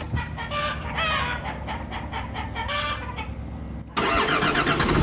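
Hens clucking twice over a steady low hum, then about four seconds in the SUV's engine comes in suddenly and loudly and keeps running steadily.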